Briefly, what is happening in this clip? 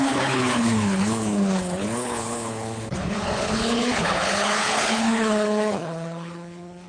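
Rally car engines flat out on a tarmac stage, from several passes cut together.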